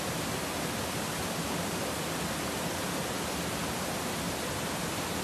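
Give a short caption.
Small rock waterfall in two streams, splashing down over mossy rocks into a foamy pool: a steady rush of falling water.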